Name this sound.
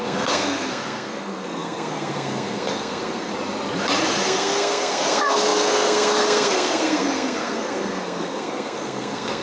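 vacuum cleaner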